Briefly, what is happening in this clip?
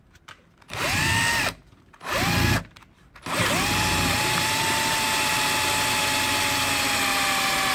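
Bosch 1440 cordless drill/driver running with a steady motor whine as its twist bit bores into a Nokia 3310's screen and plastic housing.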